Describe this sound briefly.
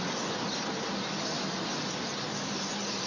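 Steady outdoor dusk ambience: an even background hiss full of many faint, rapid high chirps, with a low steady hum underneath.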